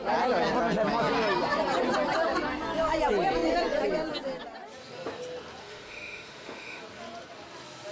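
Several people talking over one another in a hall, a general hubbub of greeting chatter that dies down about four and a half seconds in to quiet room sound with a few faint, short, high tones.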